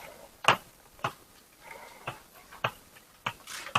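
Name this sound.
writing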